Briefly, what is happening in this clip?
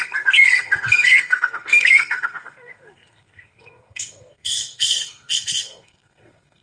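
Francolin calling: a few separate calls.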